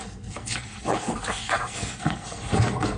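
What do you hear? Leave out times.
Hardcover picture book being handled and its page turned: several short, soft rustles and taps.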